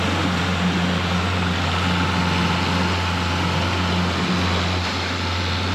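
Yamaha 60 hp outboard motor running steadily under load on a test run after its cooling water passage was cleared.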